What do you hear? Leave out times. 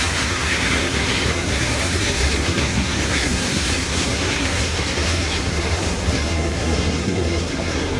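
Freight train wagons rolling on the rails: a steady low rumble of wheels with clatter.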